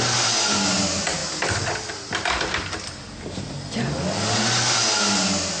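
A motor swells and fades twice, its pitch rising and then falling each time, with a hiss over it and a few sharp clicks in between.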